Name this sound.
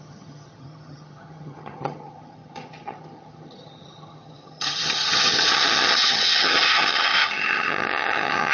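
welding arc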